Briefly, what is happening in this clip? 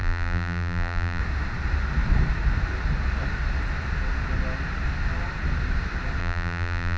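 A passenger train running at speed, heard from inside the carriage: a steady rumble of the wheels on the track with a rushing hiss of wind.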